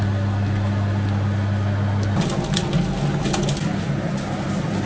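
Steady low hum of bakery kitchen machinery. About halfway through it changes to a wavering, uneven hum with a few light clicks and knocks.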